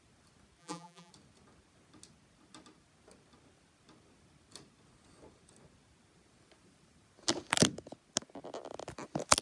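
Handling noise from the filming tablet. Faint scattered clicks come first, then, near the end, a burst of loud knocks and a short rattle as the tablet is picked up and turned back towards the Lego build.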